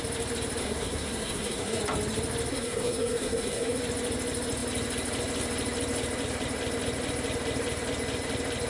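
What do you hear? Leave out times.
Engine of the machine lifting the chained wrecker boom, running steadily at a low, even speed.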